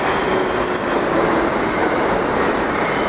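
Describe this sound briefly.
R46 subway train running into a station: a steady, loud rumble of steel wheels on rail, with high-pitched wheel squeals that come and go over it.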